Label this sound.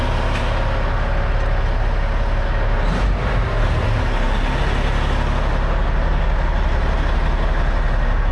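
truck engine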